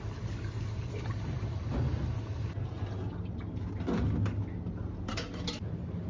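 Gutted fish tipped from a steel strainer into a stainless-steel tray: one loud wet slap and clatter about halfway through, then a couple of light metal clanks, over a steady low hum.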